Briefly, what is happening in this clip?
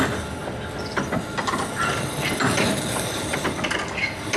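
Wool-spinning mill machinery clicking and knocking at an irregular pace, as a skein reel winds spun yarn into skeins.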